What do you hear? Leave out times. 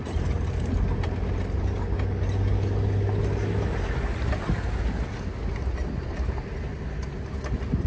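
A vehicle engine idling with a steady low hum.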